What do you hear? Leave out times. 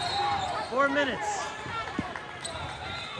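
Basketball bouncing on a hardwood gym floor during play, with spectators and players talking and calling out in a large gym.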